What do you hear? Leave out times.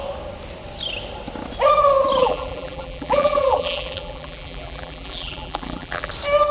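Beagle baying in the background.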